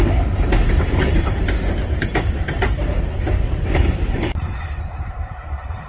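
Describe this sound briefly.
Freight cars rolling past close by: a heavy rumble of steel wheels on rail with many sharp clicks as the wheels cross rail joints.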